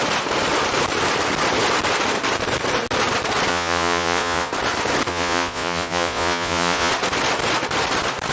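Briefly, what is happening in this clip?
A long string of firecrackers going off in a dense, very loud crackle that starts suddenly.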